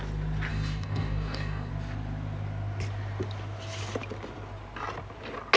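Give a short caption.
Water dripping and splashing from a basket starfish held just above a bucket of water: scattered small drips and knocks.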